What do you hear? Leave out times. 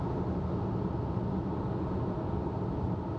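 Cabin noise of a Nio EL6 electric SUV accelerating hard from a standstill: tyre and road rumble builds quickly, with a faint rising electric-motor whine.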